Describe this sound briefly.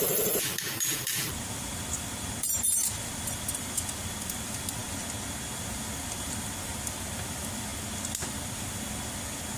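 Scattered metal taps and clinks on the steel parts of a new IH torque amplifier quill gear assembly as it is tapped and worked into place, over a steady low shop hum.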